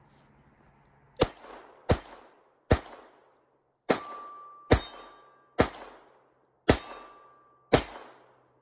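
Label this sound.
revolver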